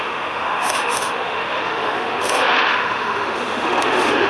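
Embraer E190 regional jet's turbofan engines, a steady rushing jet noise that swells a little around the middle as the aircraft flares and touches down on the runway. A few brief high hisses or ticks stand out over it.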